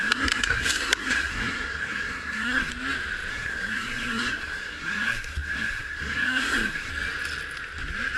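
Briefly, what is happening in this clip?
Two-stroke race snowmobile heard from on board at racing speed.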